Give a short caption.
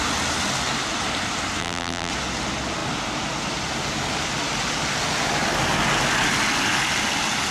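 Siren on a Volvo hydraulic platform fire appliance.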